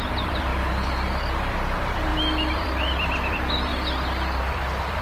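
Steady low outdoor rumble with birds chirping short phrases, once near the start and again about halfway through.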